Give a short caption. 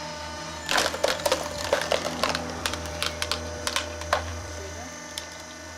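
Small vertical log splitter's motor and hydraulic pump humming steadily, with several bursts of cracking and splintering as logs split under the ram, and split pieces knocking together.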